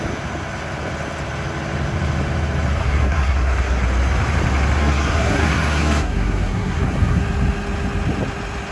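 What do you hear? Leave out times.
International 1566 tractor's turbocharged six-cylinder diesel engine running steadily.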